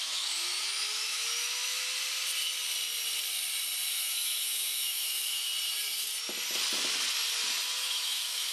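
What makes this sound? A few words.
angle grinder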